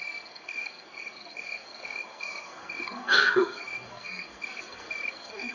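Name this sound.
cricket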